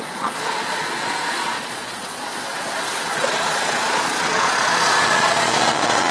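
A passing motor vehicle, its engine and road noise growing louder over the second half.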